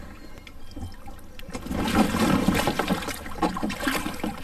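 Water pouring and splashing out of a swamped folding plastic kayak as it is turned over on the lake, getting louder about two seconds in.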